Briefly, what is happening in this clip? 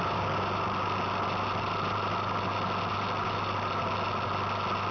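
Vehicle engine running steadily on the move, under heavy wind and road noise.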